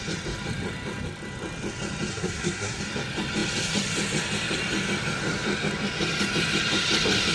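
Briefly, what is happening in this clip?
A steam-hauled train approaching and growing steadily louder.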